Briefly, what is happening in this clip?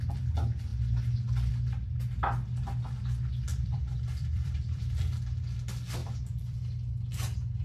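Scattered light clicks, taps and rustles of cooking and food handling in a kitchen, over a steady low hum.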